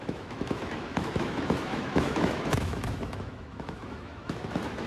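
Aerial fireworks shells bursting overhead in an irregular, continuous run of bangs and pops.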